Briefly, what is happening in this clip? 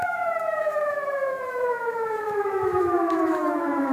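Village hooter, a motor-driven siren, winding down: its wail falls slowly and steadily in pitch from high to low throughout.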